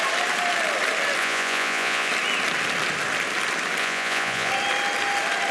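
Large concert audience applauding steadily, with a few short cheers rising over the clapping.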